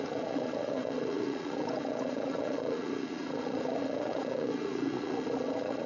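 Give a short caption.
Aquarium equipment running.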